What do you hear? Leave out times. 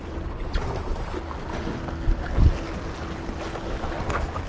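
Sea waves washing against shoreline rocks, with wind buffeting the microphone and a few light knocks and scuffs of footsteps on rock.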